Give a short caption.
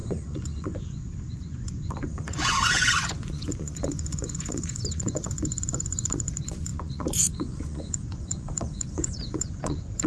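Steady low wind rumble on the microphone with many scattered light clicks and ticks from the fishing tackle, heard while an angler in a kayak fights a hooked fish.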